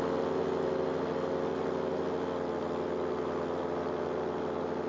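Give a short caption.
Paramotor engine and propeller running steadily in flight, with a constant drone.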